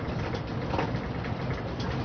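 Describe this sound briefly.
Scania 440 truck's six-cylinder diesel running under load as the loaded cane truck builds speed. Heard from inside the cab, with a constant clatter of cab and load rattles over a rough dirt road.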